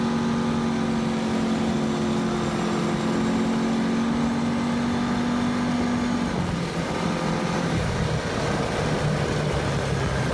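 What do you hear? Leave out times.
ATV engine running under way, its note steady for long stretches.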